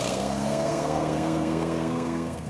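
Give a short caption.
Mitsubishi Lancer rally car's engine revving as it pulls away past the camera, the pitch climbing, dipping and climbing again in steps, with tyres hissing on gravel along the way.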